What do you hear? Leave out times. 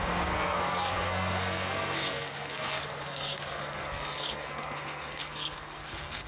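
Motor vehicles passing nearby.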